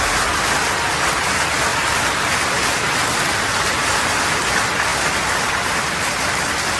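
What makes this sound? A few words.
applause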